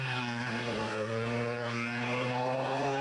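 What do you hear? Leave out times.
Go-kart engines revving.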